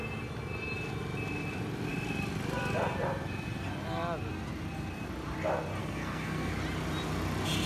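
Motorbike engines running on a busy road, with short snatches of people's voices. A motorized three-wheeler cargo vehicle's engine grows louder toward the end as it approaches.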